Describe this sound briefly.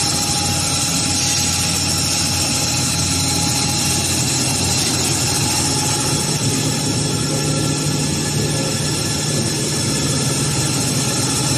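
HS1300 film slitter rewinder running, a steady mechanical hum and whine from its rollers and drives as slit plastic film winds onto the rewind shafts.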